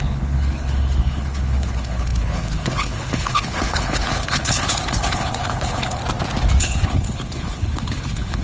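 Hoofbeats of a ridden horse loping around a round pen's dirt footing, an irregular run of soft hoof strikes, over a steady low rumble.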